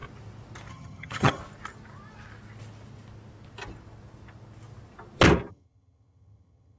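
Several knocks and thumps over a steady low hum. The loudest is a heavy bang about five and a half seconds in, after which the sound cuts to near silence.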